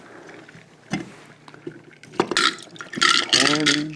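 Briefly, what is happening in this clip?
Shaken cocktail being poured from a shaker through a bar strainer into a glass.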